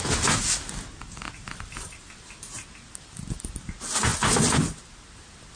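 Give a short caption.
Dry straw and hay rustling and crackling in a few short bursts.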